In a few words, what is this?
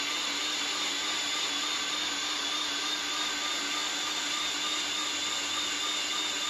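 blender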